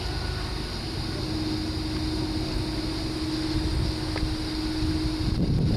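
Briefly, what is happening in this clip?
Distant diesel locomotives of a freight train running, heard as a steady low engine drone over a low rumble.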